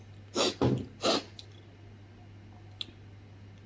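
Three quick wet slurps from the mouth as marrow is sucked out of a piece of beef bone, the middle one loudest, followed by a small click about three seconds in.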